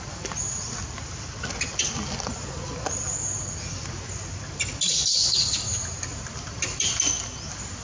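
A few short, high-pitched animal chirps and squeaks. The loudest cluster comes about five seconds in and a couple more follow near the end, over a steady thin high whine.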